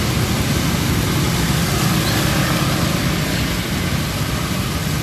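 Steady road traffic on a rain-wet street: a low engine rumble from passing cars under a continuous hiss from tyres on wet asphalt.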